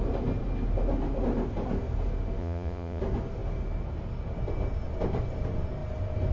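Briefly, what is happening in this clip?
Semboku 7020 series electric train running, heard from above the bogie of a motor car. A traction-motor whine from its Hitachi two-level IGBT VVVF drive sits over steady wheel-and-rail rumble and clatter at rail joints.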